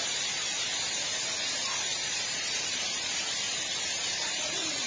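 Heavy hail falling on a paved yard: a loud, steady hiss of countless hailstones striking the ground.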